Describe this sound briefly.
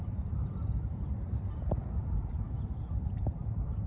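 Small birds chirping over a steady low outdoor rumble.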